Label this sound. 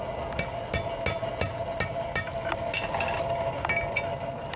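hammer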